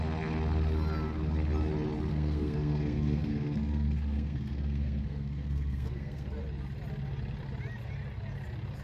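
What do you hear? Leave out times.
Beechcraft E.18S's twin Pratt & Whitney R-985 nine-cylinder radial engines at takeoff power as the aircraft rolls down the runway and lifts off.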